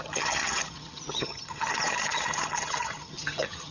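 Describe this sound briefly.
Drinking from a Cirkul plastic water bottle through its sip lid.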